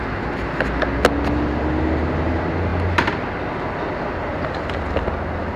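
Honda Bros motorcycle's single-cylinder engine running at low speed and idling as it rolls slowly and stops, a steady low hum. Two sharp knocks come about a second in and about three seconds in.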